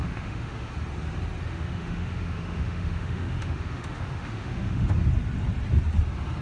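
Car interior road noise: a steady low rumble of engine and tyres while driving over a rough unpaved road, with a few louder bumps about five to six seconds in.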